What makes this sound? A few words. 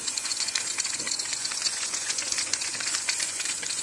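spray paint can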